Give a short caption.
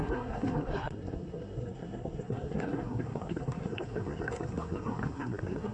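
Muffled underwater noise of a scuba dive: a constant rumbling gurgle of a diver's regulator and exhaled bubbles.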